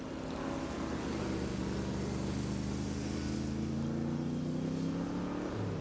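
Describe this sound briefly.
Vintage race cars driving past one after another at low speed, among them a first-generation Camaro, a 1950s sedan and a winged Can-Am sports racer. Their engines rev up and drop back again and again as each car pulls away.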